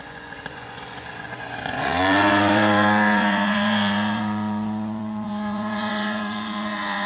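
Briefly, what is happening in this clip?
DLE 55cc single-cylinder two-stroke petrol engine of a radio-controlled Sbach 342 model plane in flight.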